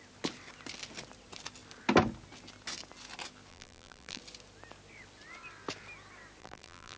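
Footsteps and scattered small knocks on a doorstep, with one louder thump about two seconds in. Birds chirp from about halfway through.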